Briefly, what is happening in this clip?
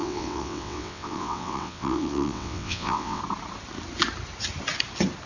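Domestic cat purring faintly in pulsing breaths while being petted on its belly.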